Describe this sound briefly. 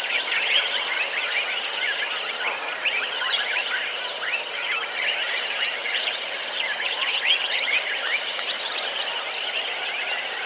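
Insect chorus in the bush.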